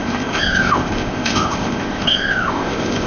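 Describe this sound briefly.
Month-old kittens mewing.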